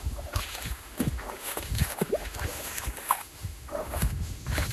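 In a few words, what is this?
footsteps in water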